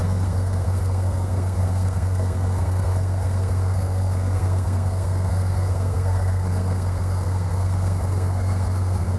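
A loud, steady low engine drone that holds the same pitch and level throughout.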